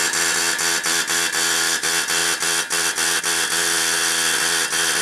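Pneumatic air hammer hammering rapidly on the end of a Mazda Miata's rear axle shaft in the hub, a continuous rattling with a steady pitched ring. It is trying to drive out an axle shaft that is frozen into the hub and not moving.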